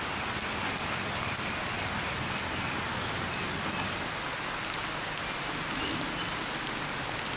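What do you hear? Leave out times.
Open wood fire crackling: a steady hiss with scattered sharp pops.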